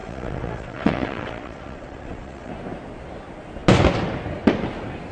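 Aerial fireworks shells bursting overhead: four sharp bangs, the loudest about three and a half seconds in, each trailing off in echo over a steady low rumble.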